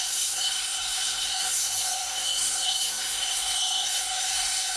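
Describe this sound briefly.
Motor and propeller of a vectored-thrust RC bottle boat running with a steady high whine and a rush of air.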